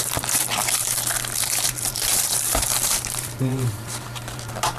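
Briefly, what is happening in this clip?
Foil wrappers of trading-card packs crinkling and tearing as they are ripped open by hand, in repeated bursts, over a steady low hum.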